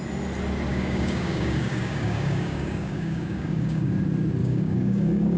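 A motor engine running steadily, growing louder toward the end.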